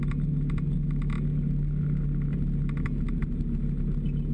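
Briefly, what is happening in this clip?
Snowmobile engine running steadily at trail-riding speed, a constant low drone, with short patches of rattling now and then as the machine rides over the trail.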